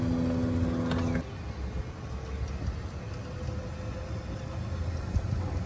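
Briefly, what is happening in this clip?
Golf cart running as it drives, a steady motor hum over road rumble.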